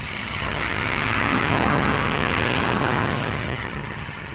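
A motor vehicle passing by on the road: its engine hum and tyre noise swell up, peak about two seconds in, then fade away.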